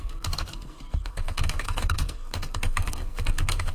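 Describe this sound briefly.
Typing on a computer keyboard: quick, irregular runs of key clicks.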